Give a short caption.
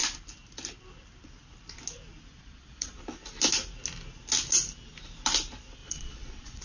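Irregular sharp clicks and taps of a dried golden shower (Cassia fistula) seed pod being broken apart by hand, with its small hard-shelled seeds and woody shell pieces dropping onto a tabletop.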